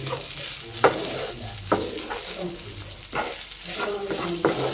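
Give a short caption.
Fried rice sizzling in a nonstick frying pan while a wooden spatula stirs and tosses it, with irregular sharp taps and scrapes of the spatula against the pan.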